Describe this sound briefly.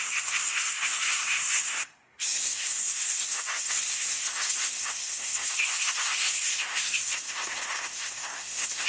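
Compressed air hissing from an air-gun nozzle into the drain hole of a Royal Enfield engine's spark-plug well, blowing out water trapped there because the hole was blocked.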